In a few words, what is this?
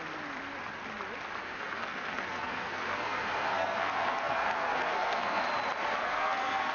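audience applause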